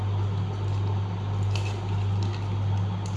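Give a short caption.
Origami paper with a red foil layer being folded and creased by hand, with a few faint crinkles and taps scattered through. A steady low hum runs underneath.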